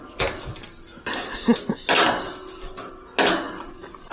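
Steel tube farm gate knocking and clanking on its metal hinge pins as it is fitted and worked with a hand tool: a handful of sharp metallic clanks, spaced irregularly.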